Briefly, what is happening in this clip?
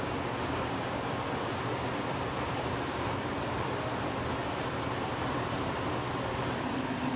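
XCMG cold-recycling machine at work: its diesel engine running under load while the rotor mills up the old road surface, a steady heavy machine noise.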